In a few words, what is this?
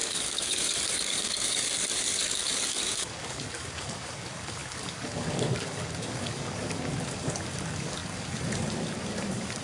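rain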